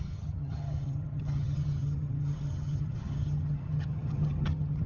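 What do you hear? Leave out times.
Aerosol spray-paint can spraying in repeated short bursts of hiss while filling in a wall, with a few sharp clicks and a low steady hum underneath.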